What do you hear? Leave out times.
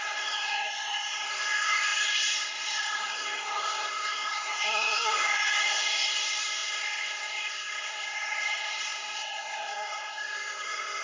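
Electric motor and propeller of an RCPowers F-22 V1 radio-controlled foam jet whining in flight, a steady high whine that shifts a little in pitch with throttle and swells louder several times as the plane passes nearer.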